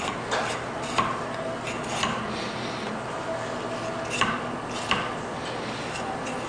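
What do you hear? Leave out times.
Knife work on honeysuckle wood: scattered short sharp clicks and taps of the blade splitting and shaving the stick.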